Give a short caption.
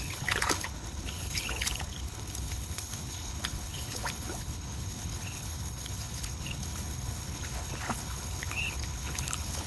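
Juvenile whooping cranes wading and foraging in shallow water: soft sloshing and splashing, scattered sharp clicks and rustles, and faint short high chirps throughout.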